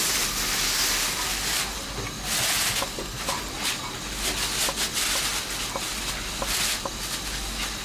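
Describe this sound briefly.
Thin plastic bags crinkling and rustling in irregular bursts as a kitten plays in them.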